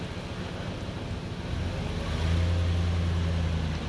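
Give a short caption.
Ford F-150 pickup's engine running just after starting.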